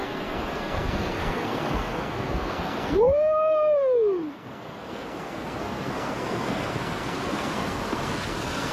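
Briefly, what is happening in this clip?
Rushing whitewater of a river rapid, a steady hiss of moving water.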